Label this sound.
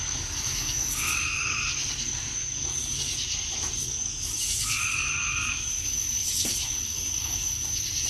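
frog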